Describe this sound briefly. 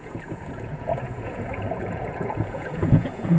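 Scuba divers' exhaled bubbles gurgling from their regulators, heard underwater through a camera housing as a muffled, continuous rush.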